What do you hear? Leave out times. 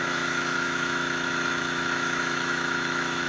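High-pressure washer running steadily: the motor and pump drone while the water jet hisses against stone.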